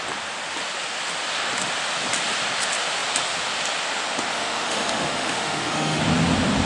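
Steady hiss of wind and surf along an open seashore, with a few faint ticks. About four and a half seconds in, a low rumbling hum rises underneath.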